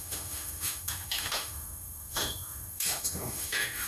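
A few light, sharp metallic clicks and taps from tools and parts being handled on an aluminium VW flat-four engine case; the sharpest click comes about three seconds in.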